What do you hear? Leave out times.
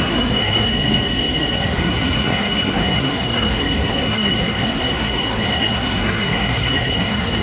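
Jiangyin Huafeng rotogravure printing press running in production, a steady mechanical rumble with a constant high whine.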